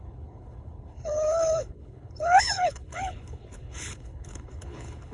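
A dog whining in three short calls: a level whine of about half a second, then a louder one that rises and falls, then a brief third.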